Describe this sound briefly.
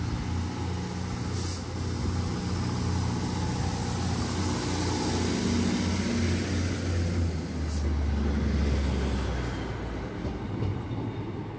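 A Class 156 Super Sprinter diesel multiple unit's underfloor diesel engines running as the train moves along the platform.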